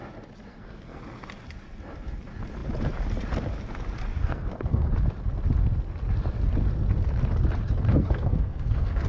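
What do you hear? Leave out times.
Mountain bike riding down a rough, rooty trail, with many short rattles and knocks from the bike and wind buffeting the microphone.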